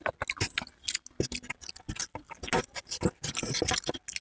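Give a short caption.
Close-up eating sounds of two people eating Maggi noodles: chewing and slurping, with many short sharp clicks and scrapes of forks on steel plates.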